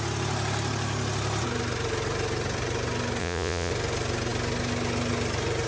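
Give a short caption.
A vehicle engine running steadily.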